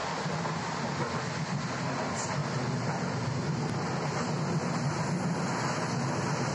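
Budapest Millennium Underground (M1) railcar running through the tunnel, heard from inside the carriage: a steady rumble of wheels and running gear with a broad hiss, slowly getting a little louder.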